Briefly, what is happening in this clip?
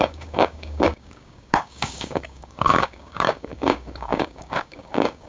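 A bar of chalk being bitten and chewed close to the microphone: a dense run of sharp crunches, with short pauses between bites.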